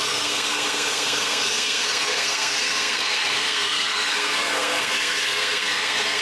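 Steady rushing hiss of an air nozzle cleaning loose powder off a laser-melted metal part inside a glovebox, with a steady hum under it.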